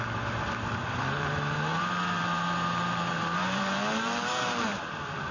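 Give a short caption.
Snowmobile engine running under way.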